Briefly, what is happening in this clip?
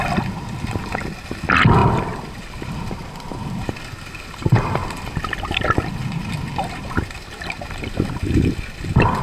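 Water sloshing and gurgling.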